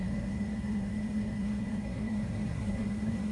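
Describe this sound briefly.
Helicopter cabin noise during take-off: the turbine and rotor run loud and steady with a deep constant hum.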